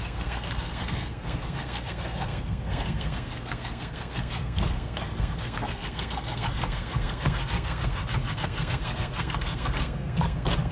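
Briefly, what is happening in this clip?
Freshly microwaved green tea leaves being rolled and rubbed by hand against a woven bamboo sieve basket: a continuous crackly rustle and scrape of leaves on bamboo.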